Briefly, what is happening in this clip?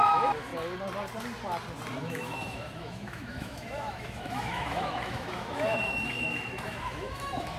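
Voices of young football players and onlookers calling out across an open pitch.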